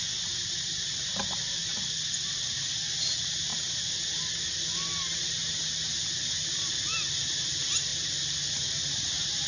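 Steady outdoor ambience: a continuous high insect hiss with a low hum beneath. Two or three brief, faint arched chirps come around the middle, with a light click or two.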